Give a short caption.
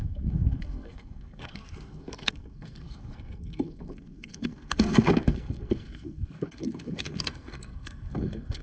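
Water and wind around a plastic sit-on-top fishing kayak, with repeated knocks and clatter as a freshly caught red snapper and a plastic fish grip are handled on the deck.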